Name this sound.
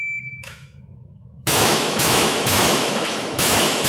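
pistol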